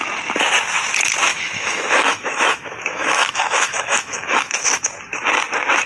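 Bite into a block of ice thickly coated in matcha powder, then crunching and chewing the ice: a run of sharp crackling crunches, a few a second, the loudest about a second in.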